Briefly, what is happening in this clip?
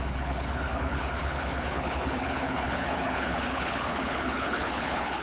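Intercity coaches and cars passing on a highway: steady engine and tyre noise with a low hum.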